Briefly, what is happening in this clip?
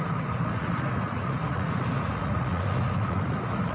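Steady low background rumble with a constant hum.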